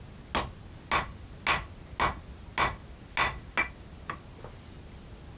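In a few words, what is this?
hammer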